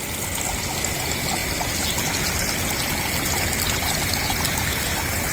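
Water pouring steadily and heavily into a farm pond, a constant rushing, splashing flow.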